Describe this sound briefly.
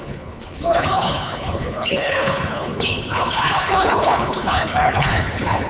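Basketball game sounds in an echoing gym: a ball bouncing on the hardwood floor amid the voices and calls of players and spectators.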